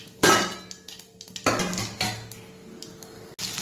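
Metal utensils clanking on a kadai: one sharp ringing strike about half a second in, then two softer knocks. Near the end, a steady sizzle of bitter gourd slices frying in hot oil starts suddenly.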